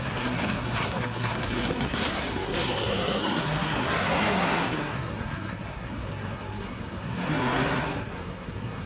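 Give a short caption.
Race vehicle's engine running hard under load, heard from its in-car camera, with its pitch shifting as it goes through the turns.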